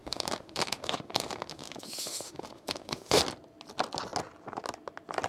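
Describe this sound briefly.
Shiny plastic mystery bag being torn and pulled open by hand: dense, irregular crinkling and crackling.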